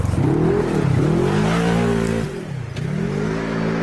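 Side-by-side UTV engine revving hard while the machine spins on loose gravel, its pitch climbing and dropping back twice, then rising again and holding high.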